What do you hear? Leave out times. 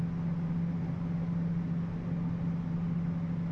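A machine running steadily: a constant low hum at one pitch under an even hiss.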